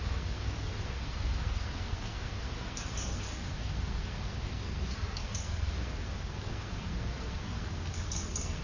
Heessener Wald, Hamm, Germany - in the forest under heat wave
Resting on a bench in the forest. The huge building site at the clinic can be heard. Above the tree tops a burning heat of some 40 degrees. Down here it’s quite pleasant. Yet yellow leaves are dropping all around as if it was autumn...